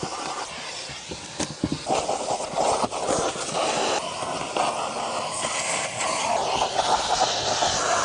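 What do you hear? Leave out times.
Steam cleaner hissing as it jets steam, in uneven spurts that change abruptly several times.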